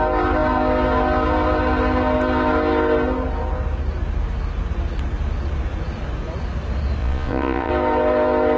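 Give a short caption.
Train horn sounding four blasts of several notes at once in the long-long-short-long pattern of a grade-crossing warning.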